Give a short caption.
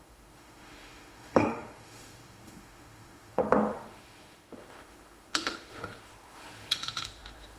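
Metal scooter-engine parts and tools being handled and set down on a workbench: about half a dozen knocks and clinks, some ringing briefly.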